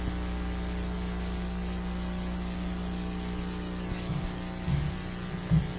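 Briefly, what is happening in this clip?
Steady electrical mains hum on the meeting room's microphone and sound system, with a faint hiss.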